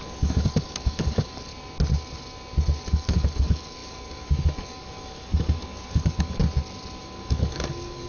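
Computer keyboard being typed on: short, irregular bursts of keystrokes.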